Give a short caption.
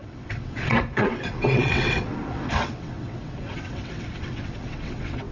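Chef's knife striking a wooden cutting board: several separate cuts.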